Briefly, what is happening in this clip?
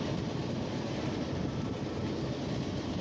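Diesel freight locomotives running steadily as the train approaches, a continuous engine drone with no breaks.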